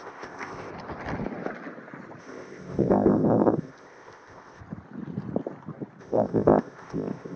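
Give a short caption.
Scattered clicks and knocks from handling a fishing rod and line, with footsteps crunching on rocks and coral gravel.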